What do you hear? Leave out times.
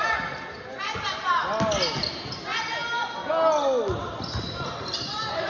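A basketball bouncing on a hardwood gym floor.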